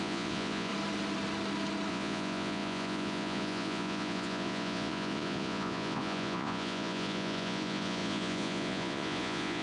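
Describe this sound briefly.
Hyundai crawler excavator's diesel engine running at working revs, with a steady hydraulic whine that changes pitch now and then as the boom and grapple move.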